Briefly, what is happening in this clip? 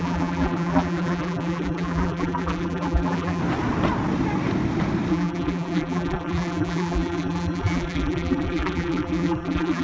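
Miniature park train running along its track: a steady rumble of wheels and running gear, with a constant low hum from the locomotive.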